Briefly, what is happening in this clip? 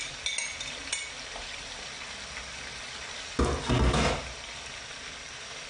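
A metal spoon taps and scrapes against a plate in a quick run of light clinks, knocking ginger paste off it into the pot.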